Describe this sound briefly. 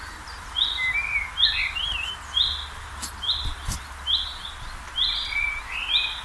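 Songbirds singing.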